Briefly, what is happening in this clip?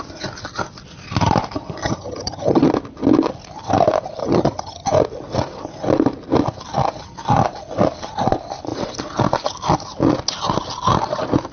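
Frost-coated ice discs being bitten and chewed: a dense, irregular run of sharp crunches as the ice breaks between the teeth.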